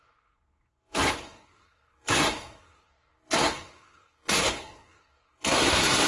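Compact submachine gun firing outdoors: four single shots about a second apart, then a rapid burst of just under a second near the end.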